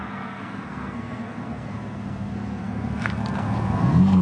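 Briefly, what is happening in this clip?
Ford Probe GT exhaust as the cars drive.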